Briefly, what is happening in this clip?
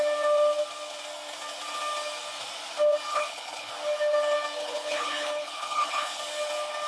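CNC router spindle milling grooves in a wooden door panel: a high whine over a hiss of wood being cut.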